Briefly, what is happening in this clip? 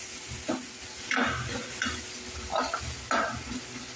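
Steel ladle stirring and scraping chopped tomatoes and spices in a stainless steel kadhai, with irregular scrapes and knocks against the pan over the steady sizzle of frying oil.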